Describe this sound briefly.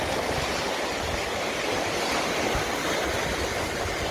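Steady rush of water, with an irregular gusty low rumble underneath.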